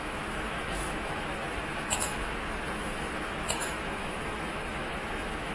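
Computer mouse clicking: three faint clicks, each a quick double tick, about one and a half to two seconds apart, over a quiet room hiss.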